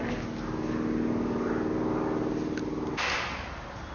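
A steady low hum of several even pitches that cuts off suddenly a little after three seconds, where a single short, sharp noise sounds and fades.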